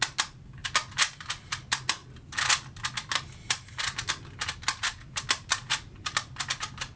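QiYi magnetic clock puzzle being speed-solved: quick, irregular clicking of its dials and pins as they are turned and pushed, several clicks a second with brief pauses. A single dull thump comes near the end.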